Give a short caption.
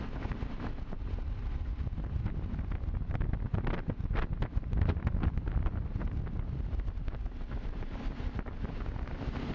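Wind buffeting the microphone on a towboat running at speed, over the boat's engine and rushing water.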